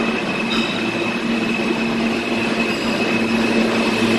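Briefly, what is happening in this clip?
New York City Subway R160 train pulling into an underground station.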